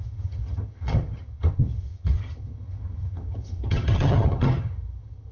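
A few faint footsteps and knocks, then a door shutting with a heavy thump and a brief rattle about four seconds in.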